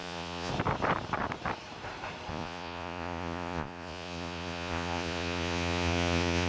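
Heritage tram running along the track, heard from on board: a steady rumble of wheels on rail with wind on the microphone and a few short sharp knocks. It grows steadily louder through the second half as an oncoming tram approaches on the other track.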